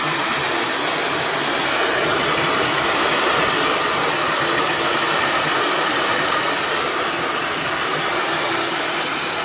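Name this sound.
hair dryer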